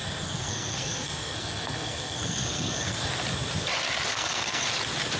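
Dry leaves rustling in a burst of about a second a little past halfway, with a shorter rustle near the end. Under it runs a steady high-pitched drone that dips in pitch every couple of seconds.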